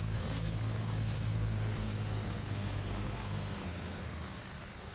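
Steady, high-pitched chorus of insects such as crickets in summer woods, with a low steady hum beneath it; the whole sound slowly fades.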